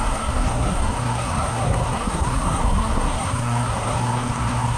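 Steady low mechanical hum that swells and eases slightly, over a faint even hiss.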